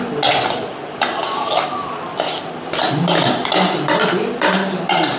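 Spoon clinking and scraping against a stainless steel plate as a small child feeds herself: a dozen or so irregular, sharp clinks, coming faster in the second half.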